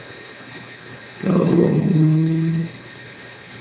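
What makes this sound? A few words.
human voice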